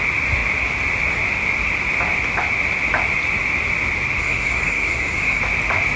Soundscapes > Nature
Sound of frogs in the night